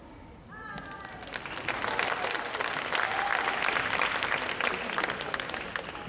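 An audience clapping, building up about half a second in and thinning out near the end.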